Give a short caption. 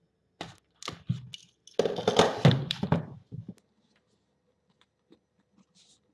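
Handling a cardboard smartphone box with a pocket knife: clicks and knocks.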